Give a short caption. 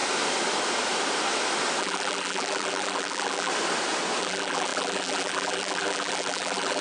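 Steady rushing of water pouring through the openings under a canal bridge, a constant hiss with no pauses or changes in level.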